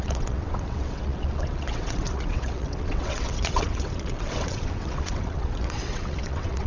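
Steady low rumble of wind on the microphone over a hiss of water, with a few faint ticks.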